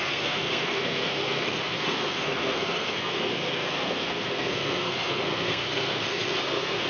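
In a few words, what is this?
jet engine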